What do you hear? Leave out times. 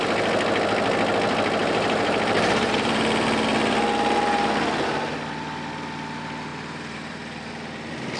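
Iseki SXG216 ride-on mower's diesel engine running. Its loudness and pitch shift several times.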